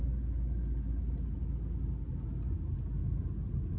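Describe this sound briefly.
Steady low engine and road rumble heard from inside a moving car's cabin.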